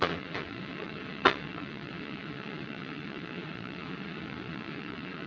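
Three sharp metal knocks, a spatula striking a stainless steel wok, about half a second, one second and one and a half seconds in. The last knock is the loudest. Under them runs a steady hiss of stir-frying.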